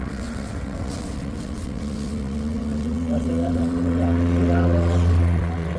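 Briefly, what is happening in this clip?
Highway traffic passing close by: vehicles going by one after another.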